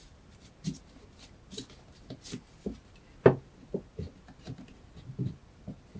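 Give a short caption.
Hands handling a knife and test materials on a tabletop: scattered light clicks, taps and short rustles.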